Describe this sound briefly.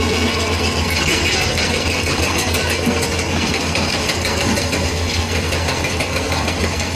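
Diesel engine of a Hyundai Smart 210 crawler excavator running steadily under work as it digs and lifts soil with its bucket.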